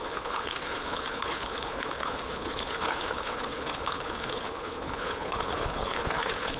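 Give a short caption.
A bicycle rolling along a gravel path, heard through a handlebar-mounted camera: a steady tyre rumble and rattle of the bike, with a faint steady hum and scattered small clicks from the stones.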